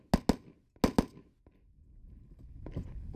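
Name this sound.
gunshots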